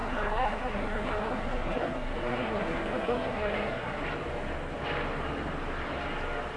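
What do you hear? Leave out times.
Two helicopters, a Sécurité Civile Eurocopter EC145 and a Gendarmerie Nationale EC135, flying past with a steady rotor and turbine drone.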